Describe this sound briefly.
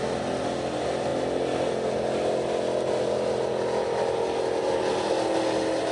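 Gasoline pickup truck's engine running at high revs under full load as it drags a weight-transfer pulling sled.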